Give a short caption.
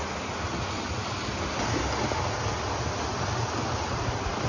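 00 gauge model Class 73 locomotive and a rake of eight model coaches running round a layout.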